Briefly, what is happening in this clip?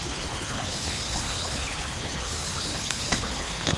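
Whole chicken roasting on a bamboo spit over a wood fire: a steady hiss with scattered sharp crackles.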